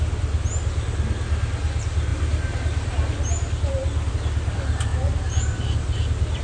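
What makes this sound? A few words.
ambient noise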